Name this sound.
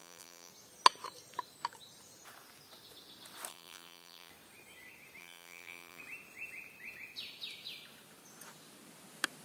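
ladle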